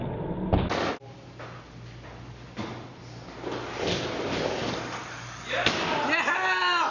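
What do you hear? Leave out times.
Skateboard wheels rolling on wooden ramps, with knocks and clacks of the board hitting the ramp, under background voices.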